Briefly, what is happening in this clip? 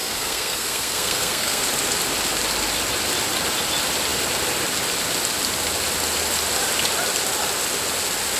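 Heavy rain falling steadily on pavement, parked cars and standing water.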